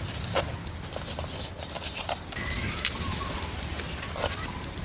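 Knife cutting through raw shrimp heads and shells on a cutting board, then fingers snapping and peeling the shells: scattered sharp clicks and crackles over a low steady hum. A few short chirps sound in the background.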